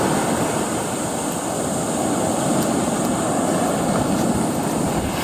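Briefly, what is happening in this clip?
Surf washing onto a sandy beach: a steady rush of breaking waves, with wind on the microphone.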